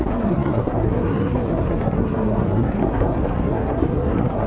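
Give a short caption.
Steady wind rushing over the microphone of an action camera moving at freeway speed, mixed with tyre and road noise. It is a loud, even rush with no change.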